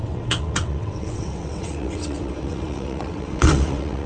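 A couple of small clicks of a key ring being handled, then about three and a half seconds in a single loud thump as a travel trailer's exterior storage compartment door is shut, over a steady low background hum.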